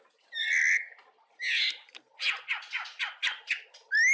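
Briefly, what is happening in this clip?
A juvenile white-rumped shama (murai batu) sings loudly, delivering 'cerucuk' filler phrases.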